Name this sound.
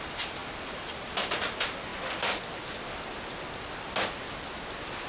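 oven door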